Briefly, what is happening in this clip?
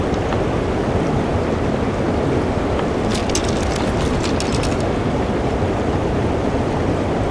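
Steady rush of a river running over a pebble shoal.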